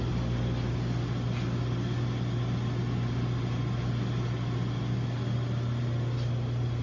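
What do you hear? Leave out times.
A steady low mechanical hum with a faint high whine that does not change.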